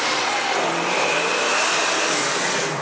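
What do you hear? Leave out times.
A succession of different cars accelerating hard away, one after another, each engine's pitch climbing and dropping back as it revs through the gears, with sudden switches from one car to the next.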